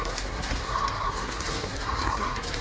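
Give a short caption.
Mountain bike ridden fast down a forest dirt trail: steady rumble of tyres and wind, with the chain and frame rattling over roots and bumps, and the rider breathing hard in a steady rhythm.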